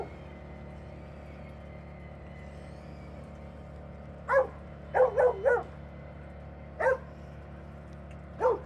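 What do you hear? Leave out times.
A dog giving short, high barks and yips in scattered clusters.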